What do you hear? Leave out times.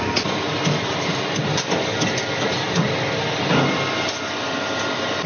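Workshop noise: a steady machine hum with scattered short metal clicks and clinks as steel brake-shoe assemblies are handled and set on a metal rack. The background changes abruptly several times.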